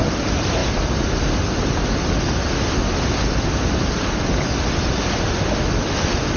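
Steady rush of wind buffeting the microphone, mixed with water rushing along the hulls of a Hobie Tiger F18 catamaran under sail.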